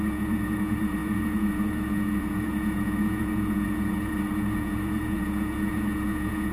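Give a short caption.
Case IH Magnum 315 tractor's diesel engine running steadily as the tractor drives, heard from up on the cab roof.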